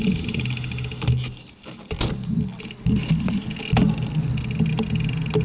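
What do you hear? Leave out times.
Riding noise picked up by a bicycle-mounted action camera: wind rushing over the microphone and rattling knocks as the bike rolls over bumps.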